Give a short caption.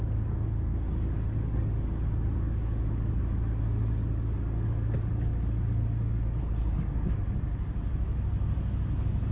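Work locomotive running along the rails, a steady low engine hum with running noise, and a few faint ticks.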